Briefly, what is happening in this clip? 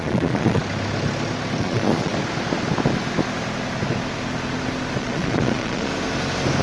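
A vehicle engine idling with a steady low hum, under a constant rush of noise from the swollen, flooding river.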